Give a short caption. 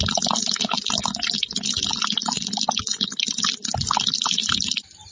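A thin stream of water from a miniature pump's pipe pouring into a shallow puddle in a sand furrow, trickling and splashing, over a low steady hum.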